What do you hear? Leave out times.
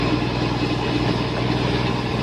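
Fishing boat's engine running steadily.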